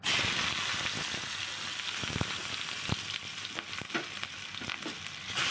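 Sliced onions dropped into hot oil in a non-stick kadai: a loud sizzle starts suddenly a moment in and goes on steadily, with scattered sharp pops and crackles.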